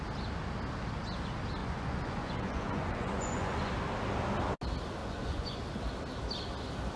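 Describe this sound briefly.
Street ambience.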